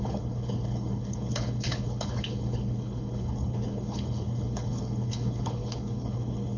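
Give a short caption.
Metal tongs clinking against a glass baking dish as beef short ribs are turned over: a few sharp clicks, some in quick pairs, over a steady low hum.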